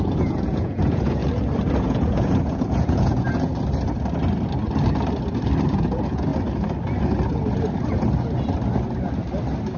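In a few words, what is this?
crowd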